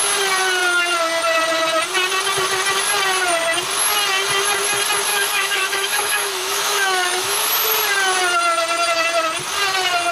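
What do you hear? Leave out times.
Electric plunge router cutting a groove along a wooden bed post, its motor whine dipping and rising as the bit bites into the wood.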